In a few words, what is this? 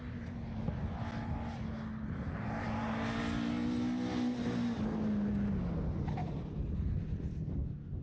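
race car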